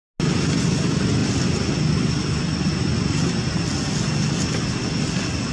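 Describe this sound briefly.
Steady outdoor background drone: a low rumble under a thin, steady high-pitched hum.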